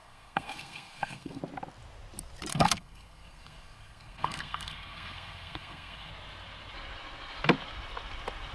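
Raw potato sticks handled and dropped into a plastic tub of water: light knocks and clicks, and a splash about two and a half seconds in. A low rumble runs under the second half, and a single sharp knock on the wooden table comes near the end.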